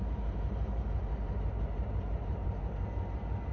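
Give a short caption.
Buffalo & Pittsburgh Railroad diesel locomotive 2003 rolling slowly past at close range.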